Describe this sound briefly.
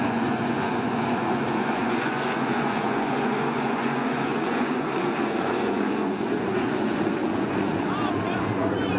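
A field of dirt-track stock cars racing, their V8 engines running hard together under throttle.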